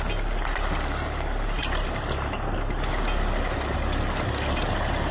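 Steady low rumbling outdoor noise, with a few brief faint high-pitched sounds about a second and two seconds in.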